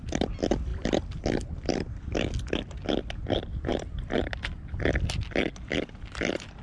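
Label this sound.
fish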